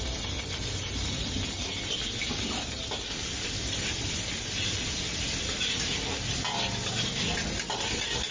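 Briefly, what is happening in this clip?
Oil sizzling in a large iron wok over a gas flame while a steel ladle stirs and scrapes against the pan in quick repeated strokes.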